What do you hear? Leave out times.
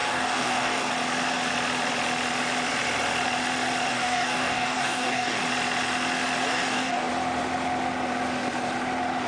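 A fishing boat's engine running steadily under way, with the hiss of water rushing past the hull and wake.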